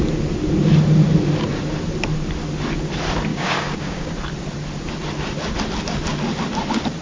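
Fillet knife cutting and scraping through crappies on a plastic cutting board, faint scattered scrapes and small clicks over a faint low hum.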